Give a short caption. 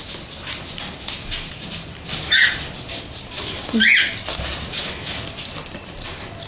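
Princess parrots giving a few short squeaky chirps.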